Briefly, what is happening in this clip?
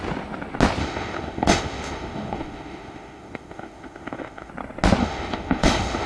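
Aerial firework shells bursting.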